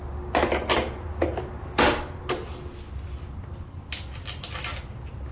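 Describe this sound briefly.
Scattered metallic clicks and clinks as bolts and a driver bit are fitted by hand into the metal crankshaft pulley.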